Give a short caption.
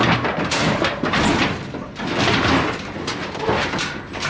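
Steel roofing sheets being dragged and stacked: sheet metal scraping and sliding over sheet metal with repeated clattering bangs.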